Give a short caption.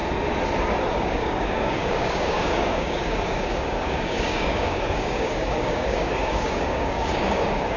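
Steady mechanical noise, even in level and strongest in the low and middle range, with faint voices and occasional faint clicks over it.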